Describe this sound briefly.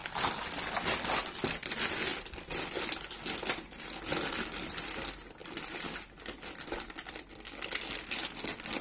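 Clear plastic bags crinkling and rustling as stainless steel mixer grinder jars are unwrapped and handled, with a few sharp clicks and knocks.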